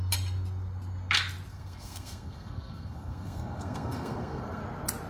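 Eating noises: a metal spoon clicks and scrapes a few times against a ceramic bowl of jambolan tossed with salt and chilli, with soft closed-mouth chewing. A low hum fades out in the first second and a half.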